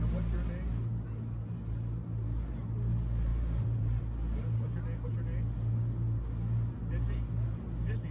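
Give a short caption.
Amphibious duck tour boat's engine running steadily under way on the water, a constant low drone, with passengers' voices faintly in the background.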